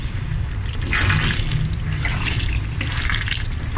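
Wooden spoon stirring macaroni through thick tomato sauce in a stainless steel pot: soft, irregular wet squelches and scrapes, over a faint low hum.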